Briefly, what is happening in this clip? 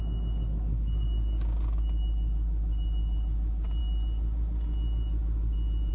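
Pickup truck engine running, heard from inside the cab, as the truck is driven and parked.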